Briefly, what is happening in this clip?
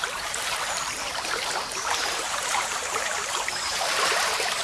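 Small stone fountain: a thin stream of water pouring onto a rock in a shallow stone basin, making a steady trickling splash.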